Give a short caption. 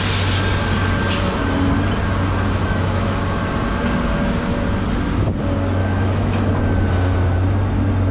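A heavy vehicle engine running steadily with a deep drone, over irregular surges of rattling and rushing noise.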